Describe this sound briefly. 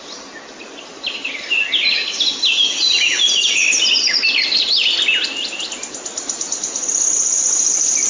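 Wild birdsong.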